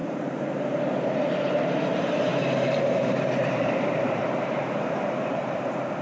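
Distant engine noise of a passing vehicle, swelling to a peak about three seconds in and then fading.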